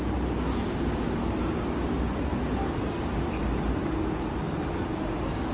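Steady low hum of city street ambience, with no single sound standing out.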